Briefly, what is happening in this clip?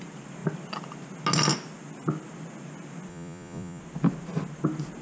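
Scattered light clicks and knocks of a plastic 3D-printed lure mold and plastic spring clamps being handled.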